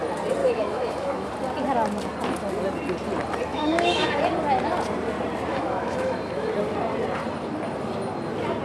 Unnamed Road, Maymyo, Myanmar (Birma) - pyin u lwin may myo central market II
pyin u lwin may myo central market II